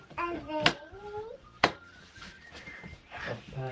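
Sharp plastic clicks, three about a second apart, as the panels of a foldable plastic storage box are handled and snapped into place. A young child makes wordless, gliding vocal sounds over the first clicks.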